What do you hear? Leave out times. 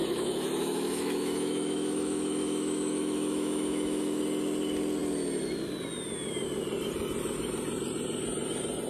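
Radio-controlled hydraulic wheel loader's motor running as it pushes into a dirt pile and lifts its bucket.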